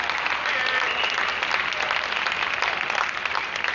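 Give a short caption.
Crowd applauding.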